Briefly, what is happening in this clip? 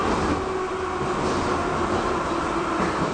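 Metro train running underground, heard as a steady rumble of wheels and running gear.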